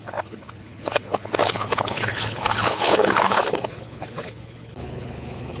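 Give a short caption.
A car tyre rolling over and crushing plastic objects and ice.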